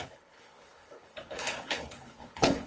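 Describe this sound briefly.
Clattering knocks, clacks and dull bumps of something being handled off-camera, like a door or cupboard being worked. They come in two bursts.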